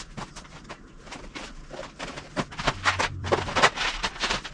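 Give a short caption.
Plastic food bags crinkling and cardboard boxes being handled and set down on wire pantry shelves, with scattered taps and knocks.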